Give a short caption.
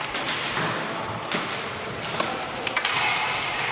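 Inline roller hockey play in a large hall: several sharp clacks of sticks hitting the ball and the floor, over the steady hiss of skate wheels rolling on the wooden court.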